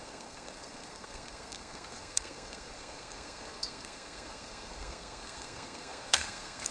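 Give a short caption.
A dog panting close by over faint forest ambience.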